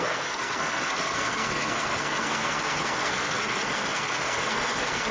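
15 HP Kohler Command single-cylinder engine on a John Deere LT155 lawn tractor cranking over on its electric starter with a fast, steady chatter, not catching. It is the first start attempt after three years unused.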